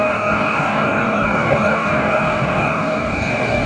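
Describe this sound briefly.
A cutting plotter converted to draw with a marker pen, its carriage and paper-feed motors running with a steady whine that shifts pitch a few times.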